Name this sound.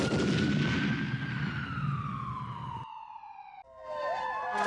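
siren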